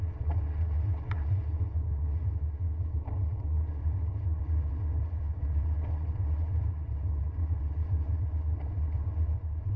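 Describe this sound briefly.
Car cabin noise while driving on a wet road: a steady low rumble of tyres and engine.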